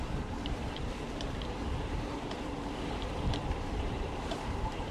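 Wind buffeting the microphone while riding a road bike, with a fluctuating low rumble of wind and tyres on the paved path and a few faint light ticks.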